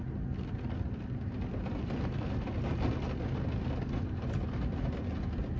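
Steady rain on a parked car, heard from inside the cabin as an even hiss with a few faint ticks over a low steady hum.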